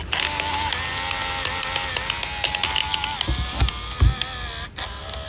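A Furby Baby's internal motor and gears whirring faintly, with rapid irregular clicking as its mechanism moves its eyes and ears. Two or three dull thumps come about halfway through as the toy is handled.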